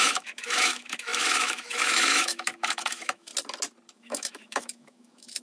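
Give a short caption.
Domestic electric sewing machine stitching a seam around a linen pocket bag. It runs in short bursts that stop and start.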